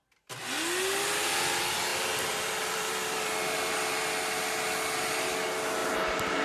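Vacuum cleaner switched on just under half a second in, its motor whine rising quickly to a steady pitch, then running steadily as it sucks up a clump of hair and shredded paper from carpet. Near the end the hiss dulls and there are a few low thumps.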